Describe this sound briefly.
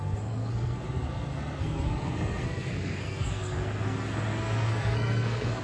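A car driving past.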